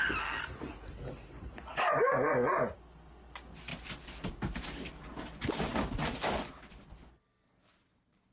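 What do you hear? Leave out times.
A dog barking and yelping in bursts, with scuffling knocks in between.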